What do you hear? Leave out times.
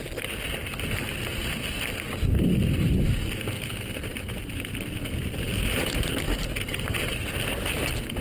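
Downhill mountain bike rolling over a rocky dirt trail.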